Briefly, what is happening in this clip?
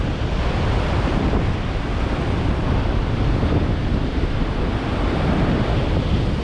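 Gale-force wind buffeting the microphone over rough North Sea surf, a loud, steady noise without a break.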